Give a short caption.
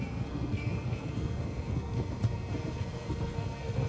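KTMB passenger train coaches rolling past close by.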